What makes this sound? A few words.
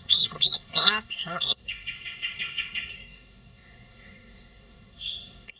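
ducklings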